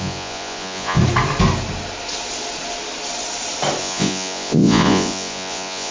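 Kitchenware clattering at a sink: a handful of separate knocks and clinks, the loudest about four and a half seconds in, with water running from the tap.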